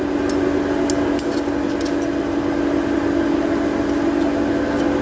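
Steady hum of a running electric motor, one even tone with a fainter higher one above it, holding at a constant level. A few faint light clicks sound over it in the first two seconds and again near the end.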